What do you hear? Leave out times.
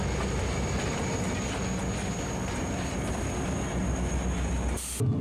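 Passenger train rolling slowly past, wheels clicking steadily over the rail joints with a thin high wheel squeal.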